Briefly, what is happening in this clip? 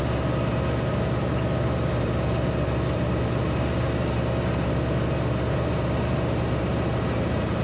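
Mahindra tractor's diesel engine running steadily under load while pulling a chisel plow through hard, compacted ground, with a few brief knocks over the drone.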